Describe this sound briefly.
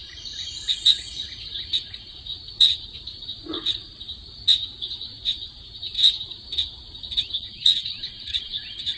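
Swamp wildlife chorus.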